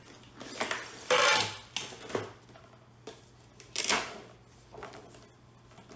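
Cardboard figure box and clear plastic blister tray being handled as the box is opened and the tray slid out onto a table. There is a loud scraping rustle about a second in, another around three and a half seconds in, and smaller knocks and rubs between them.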